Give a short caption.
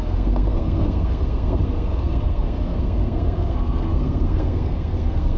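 Silence.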